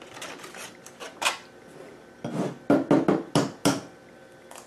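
A plastic egg carton and an egg being handled over a small saucepan: scattered light plastic clicks, then a quick run of four or five sharp knocks about three seconds in.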